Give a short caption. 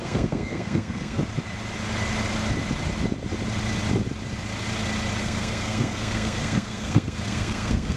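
Diesel engines of DB Class 648 (Alstom Coradia LINT 41) multiple units running at a station platform.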